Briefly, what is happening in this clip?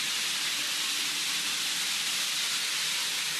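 Spray booth of an automatic spray painting line running: a loud, steady hiss of air, with a faint low hum underneath.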